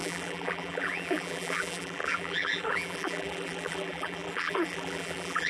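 Young crow making a string of short, squeaky calls, like a guinea pig's, some arching up and down in pitch and some dropping; its voice is very hoarse.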